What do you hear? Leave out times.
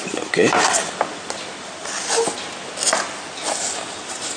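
Cardboard disc box set handled and folded open by hand: soft rustles and a few short taps.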